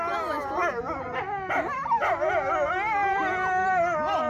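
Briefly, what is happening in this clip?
Several wolves howling together in a chorus, overlapping wavering howls with a few short yips mixed in.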